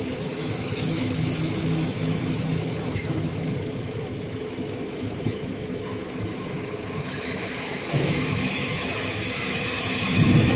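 Light roll cutting machine running: its electric motor drives a circular blade cutting into a spinning roll of stretch film, a steady whir with a thin high whine and a low hum.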